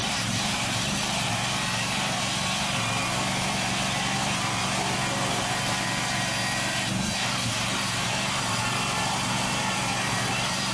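Hydraulic rail profile grinder grinding the rail head, the finishing stage that dresses an aluminothermic weld: a steady abrasive grinding noise with a low hum underneath.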